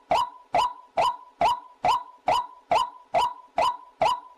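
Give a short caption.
White-breasted waterhen call.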